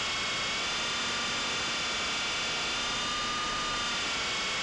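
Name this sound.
RC helicopter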